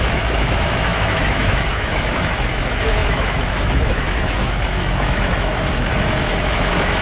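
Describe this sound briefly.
Off-road jeep engine running steadily while driving, with the rumble of its tyres over a rough, stony dirt track.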